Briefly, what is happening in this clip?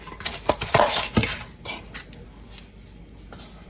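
Metal muffin tin jiggled and rattled on a stone countertop to level freshly poured melted chocolate in its paper liners.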